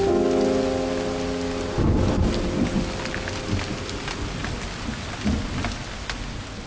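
A sustained chord of steady tones gives way about two seconds in to a sudden clap of thunder. Steady rain with scattered drips follows and slowly fades.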